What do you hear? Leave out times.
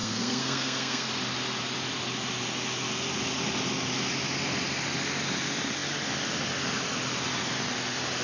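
A Chevrolet pulling truck's engine runs hard under load on a pull.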